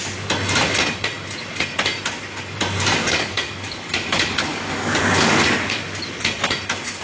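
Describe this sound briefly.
New Bangladesh Railway intercity passenger coaches, built by PT INKA, rolling past close by, their steel wheels clattering over the rail joints.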